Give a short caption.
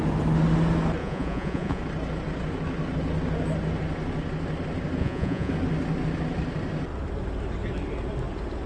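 Car engines running at low speed as cars drive slowly across a car park, in several short clips that cut abruptly into one another.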